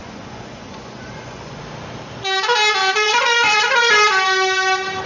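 Basuri telolet horn on a tour bus playing a short multi-note tune, starting a couple of seconds in and lasting about three seconds, stepping through several pitches.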